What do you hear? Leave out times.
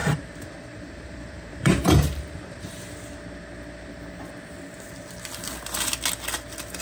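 Scattered knocks and clatter of kitchen work on a wooden cutting board and cookware: about half a dozen separate sharp knocks, some in quick pairs.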